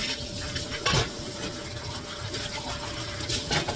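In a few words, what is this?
tap water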